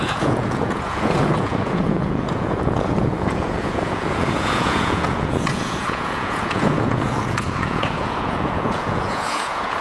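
Ice skate blades gliding and scraping on a hockey rink, with air rushing over a helmet-mounted microphone as the wearer skates. A few sharp knocks are heard along the way.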